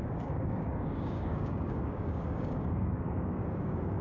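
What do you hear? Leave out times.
Steady low outdoor rumble.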